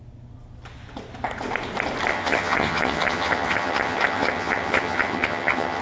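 Audience applauding, starting about half a second in and tapering off near the end, with one nearby person's claps standing out sharply at about four a second.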